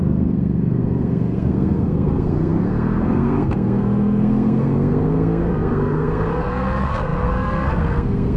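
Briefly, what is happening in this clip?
Sport motorcycles pulling away from a stop and accelerating through the gears, the engine pitch climbing and dropping with each shift.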